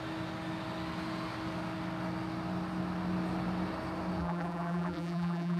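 Steady mechanical hum with a constant low drone that grows a little stronger after about a second and a half, over even background hiss.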